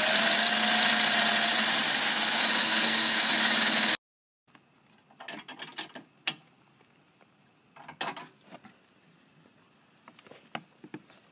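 Cordless drill running for about four seconds, its motor pitch rising slightly, drilling out the hole in the horn mount bracket to take the air compressor's bolt; it stops abruptly. Then faint clicks and knocks of parts being handled.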